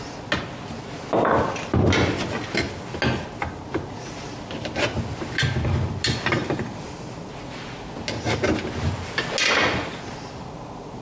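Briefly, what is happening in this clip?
Irregular knocks, taps and short scrapes of hand tools on an oak block and a wooden workbench: a bradawl, pencil and plastic square being set down, picked up and used to mark out the block.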